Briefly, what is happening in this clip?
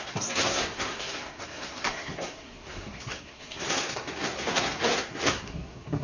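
Ragdoll kittens wrestling and scrambling on a fabric sofa.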